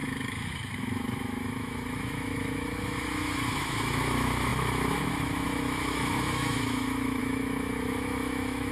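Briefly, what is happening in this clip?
ATV engine running on a rough dirt trail, heard from on board, its pitch rising and falling with the throttle.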